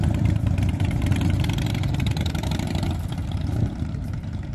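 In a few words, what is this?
motorcycle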